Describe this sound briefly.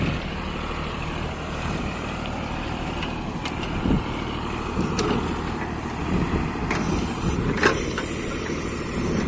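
Eicher tractor's diesel engine running steadily while it powers a backhoe loader.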